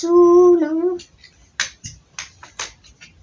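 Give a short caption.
Scattered sharp clicks and taps of metal parts and tools being handled on a workbench's metal frame as it is screwed together.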